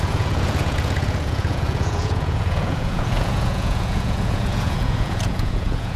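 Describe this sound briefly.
Motorized snow dog engines running on the move along a snow trail, with a steady low rumble of wind on the microphone.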